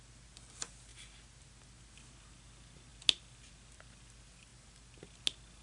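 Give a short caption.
Diamond painting at work.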